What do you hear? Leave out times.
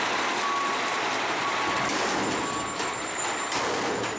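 Autocar front-loader garbage truck with a Bridgeport Frontier body working a dumpster.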